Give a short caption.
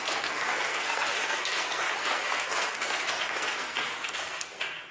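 Audience applauding.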